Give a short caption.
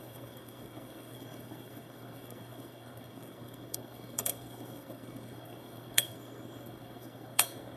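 Metal tongs clinking sharply against a stainless steel pan a few times as glazed carrots are lifted out.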